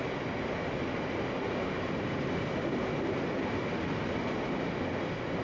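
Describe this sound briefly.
Freight train of loaded Drax biomass hopper wagons rolling past.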